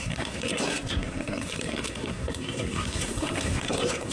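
Wood fire crackling in a KIHD Basic Plus stick-burning camp stove: an irregular run of small crackles with a few sharper snaps as the sticks burn.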